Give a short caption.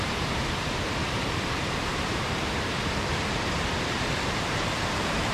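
Overlander Falls on the Fraser River: a large volume of whitewater pouring over the falls and churning through the rapids below, a steady, loud rush of water.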